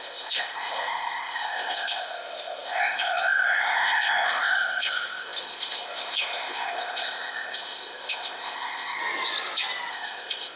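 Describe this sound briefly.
Morning birdsong, fairly quiet.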